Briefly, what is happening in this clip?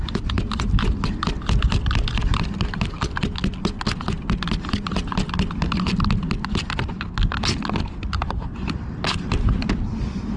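Worms being chopped up for chopped-worm groundbait.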